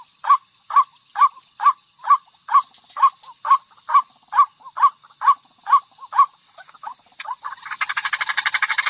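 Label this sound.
waterhen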